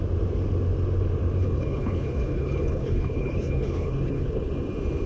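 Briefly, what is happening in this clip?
Steady low outdoor rumble.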